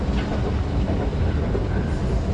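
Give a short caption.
Steady low rumble of an underground MRT station, with faint voices now and then.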